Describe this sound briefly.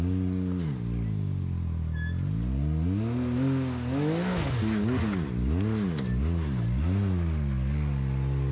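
Side-by-side UTV engine revving again and again as it crawls up a rock climb, its pitch swinging up and down with each stab of the throttle.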